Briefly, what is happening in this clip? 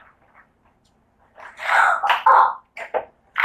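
A child talking in short bursts, mixed with handling noise as a small cardboard box is opened.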